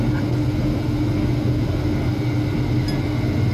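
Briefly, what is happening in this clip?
Small electric circulation pump running steadily, a low hum with a steady mid tone.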